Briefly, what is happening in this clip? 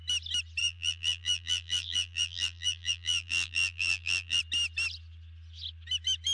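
Osprey calling on the nest.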